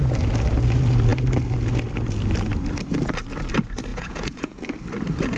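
Ninebot One E+ electric unicycle's hub motor whining as it rolls along a rough forest trail, its pitch falling as it slows and fading out about halfway through. After that comes a quick run of clattering knocks as the wheel jolts over stones and roots.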